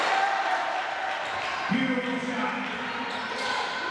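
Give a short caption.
Basketball game in a gym: a basketball bouncing on the court in repeated sharp knocks, with players' and spectators' voices calling out, echoing in the large hall.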